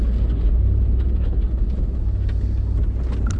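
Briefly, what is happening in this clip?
Off-road 4x4 driving slowly over a rough trail, heard from inside the cab: a steady low engine and drivetrain rumble with frequent sharp knocks and rattles from the body and suspension over the bumps.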